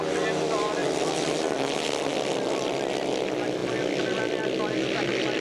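Several grasstrack solo racing motorcycles with single-cylinder engines, running together at full throttle in a steady, dense mass of engine noise.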